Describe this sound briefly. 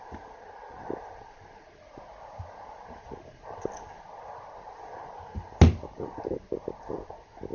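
A small dog play-fighting at close range: low growly noises and snuffling.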